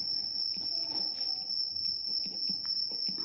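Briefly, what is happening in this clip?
Pen scratching on paper as a line of handwriting is written, in short irregular strokes, over a steady high-pitched tone.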